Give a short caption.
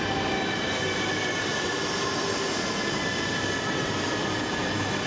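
A coupled E2 series and E3 series Shinkansen train running past close by as it slows into the station, with steady rolling noise. Several whining tones fall slowly in pitch as the train brakes.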